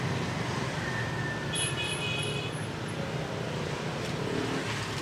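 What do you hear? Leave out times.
Steady hum of street traffic.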